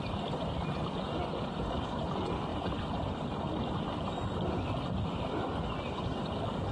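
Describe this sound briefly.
Steady outdoor background noise: an even rushing sound with no distinct bird calls standing out.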